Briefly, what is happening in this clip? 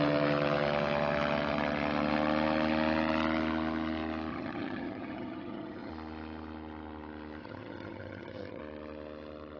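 Powered paraglider trike's engine and propeller flying past.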